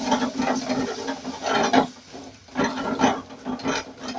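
Wooden spoon stirring and scraping a thick beef and tomato-paste mixture in an aluminium pot, in irregular strokes with small knocks against the pot. A steady low hum runs underneath.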